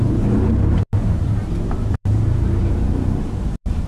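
A low, muffled voice over a steady low hum. The audio cuts out completely for a split second several times.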